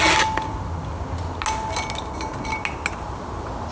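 Terracotta plant pot being handled on a wooden slatted shelf: a short scrape at the start, then a sharp knock about one and a half seconds in that rings briefly, and a lighter knock near the end.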